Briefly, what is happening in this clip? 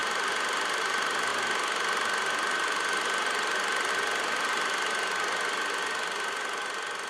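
A machine running steadily, with a constant high whine over a noisy mechanical clatter.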